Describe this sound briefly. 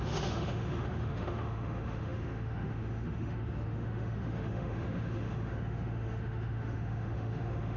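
Steady drone of a truck's engine and road noise heard inside the cab while cruising on the highway.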